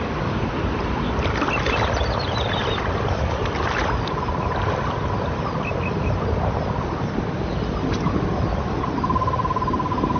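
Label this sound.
animal call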